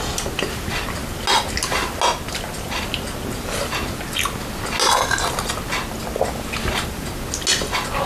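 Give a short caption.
Metal spoons clinking and scraping against plates as people eat.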